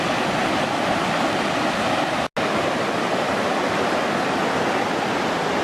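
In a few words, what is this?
waterfall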